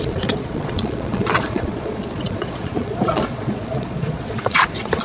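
A casting net being handled and picked through by hand on rocky ground: soft rustling with a few scattered, sharp little clicks.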